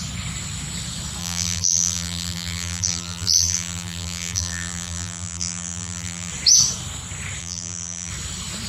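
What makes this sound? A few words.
bird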